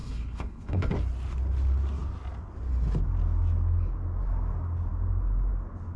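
A few light clicks and knocks from a folded camping table being handled, about a second in and again near three seconds in, over a steady low rumble.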